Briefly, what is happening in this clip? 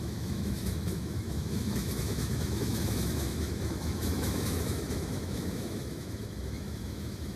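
Norfolk Southern freight train's cars (covered hoppers, boxcars and tank cars) rolling past close by: a steady loud rumble with wheels clicking over the rail joints.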